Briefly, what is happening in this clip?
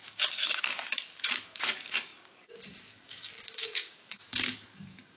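Foil wrapper of a Laughing Cow cheese triangle being peeled open and crinkled by hand, in an irregular run of crackly rustles.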